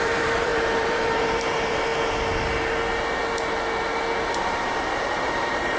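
Electric radiator cooling fan of a 2020 Husqvarna 701 Supermoto, a larger OEM fan, running steadily at full speed just after being switched on: an even whir of moving air with a constant motor whine.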